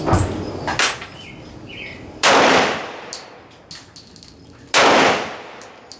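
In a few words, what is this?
pistol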